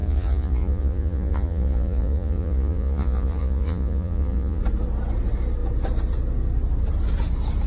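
Steady low rumble of a truck's diesel engine idling, heard from inside the sleeper cab, with a few light clicks and knocks of things being handled.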